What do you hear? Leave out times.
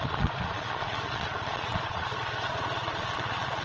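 Water splashing and sloshing as a wire-mesh basket of tilapia fingerlings is dipped and worked in a pond net pen, over a steady low motor hum.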